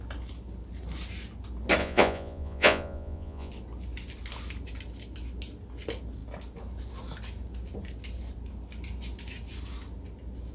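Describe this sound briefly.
Chihuahua's claws clicking on a laminate floor as it moves about, with a few louder sharp sounds: three close together early on.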